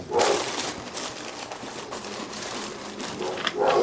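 Paper taco wrappers crinkling and rustling as hard-shell tacos are handled over them, loudest about half a second in.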